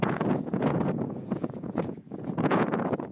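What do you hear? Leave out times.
Wind buffeting the camera microphone in uneven gusts.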